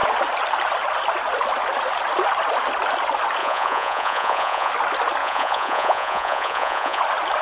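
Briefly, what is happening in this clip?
Spring-fed stream running over rocks and small cascades: a steady, even rush of water.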